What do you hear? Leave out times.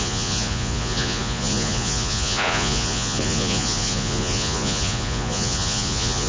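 Straight razor cutting wet hair held against a comb: a steady, soft scratchy hiss.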